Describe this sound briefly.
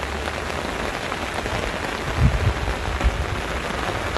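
Steady rain falling on tree leaves and grass, a dense hiss with separate droplets audible.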